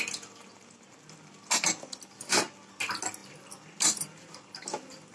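Metal spoon clinking and scraping against a metal kadai while stirring raw chicken pieces into thick masala, giving a few sharp, spaced-out clinks.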